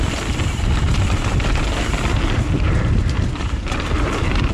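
Wind buffeting the microphone of a mountain biker riding down a dirt trail, a steady low rumble with the bike's rolling rattle underneath.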